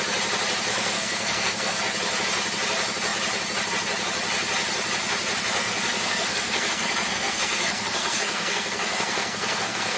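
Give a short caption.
Sawmill band saw and its drive machinery running steadily as wooden slabs are fed through it, a continuous loud mechanical drone.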